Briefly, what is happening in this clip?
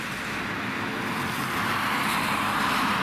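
Ryanair Boeing 737 jet engines running at takeoff power as the airliner rolls down the runway.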